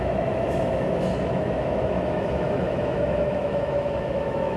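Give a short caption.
Kawasaki C151 MRT train running in a tunnel, heard from inside the car.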